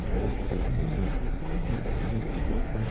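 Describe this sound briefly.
Steady running noise inside a Yutorito Line guideway bus under way: engine and tyre rumble, strongest at the low end.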